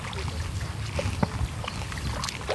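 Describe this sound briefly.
Wading through a flooded rice paddy: legs sloshing and splashing through shallow water and soft mud in irregular steps, over a low steady rumble.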